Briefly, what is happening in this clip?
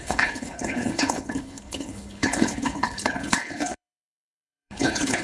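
Chopped vegetables tipped from steel bowls into a large aluminium pot of water: pieces knocking and splashing in, with the metal bowl clinking and ringing against the pot.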